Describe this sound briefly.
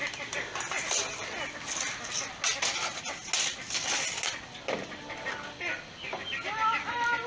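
Backyard chickens clucking and calling, with a few sharp clicks.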